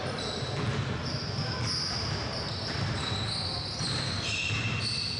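Basketball game sounds in a gym: a ball bouncing on the court, with high squeaks coming and going.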